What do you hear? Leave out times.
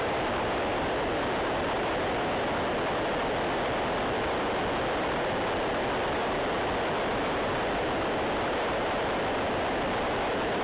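Steady, loud hiss of radio static from the FPV video receiver's audio channel, an even rush of noise with no motor tone in it.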